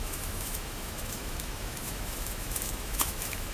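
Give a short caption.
A crinkly silvery packet handled by gloved hands, giving faint crackles.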